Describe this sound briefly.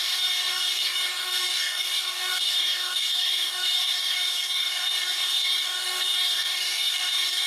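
Proxxon mains-powered rotary drill in a pantograph engraver running at steady speed, its D-cutter milling nickel silver sheet: a constant high-pitched whine.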